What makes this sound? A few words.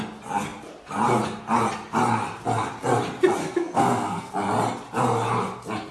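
dog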